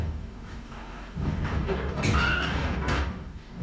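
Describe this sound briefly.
Irregular metal clunks, knocks and scrapes from a stripped 1980 Chevy C10 cab as it is shifted and worked loose while hanging from a shop crane.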